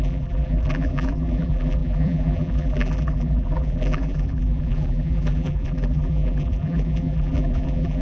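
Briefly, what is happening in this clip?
Mountain bike being ridden at speed: a steady low rumble of wind on the camera's microphone and tyres rolling over the trail, with frequent clicks and rattles from the bike over rough ground.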